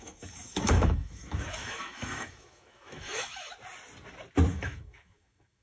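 Two hard knocks from the motorhome's interior doors being handled, one about half a second in and a louder one near the end, with scuffing and handling noise between.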